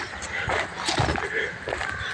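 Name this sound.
footsteps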